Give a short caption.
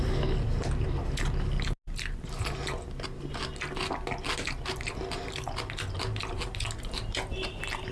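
Close-miked chewing and biting of rice and oily mutton curry, eaten by hand, with wet mouth clicks and smacking.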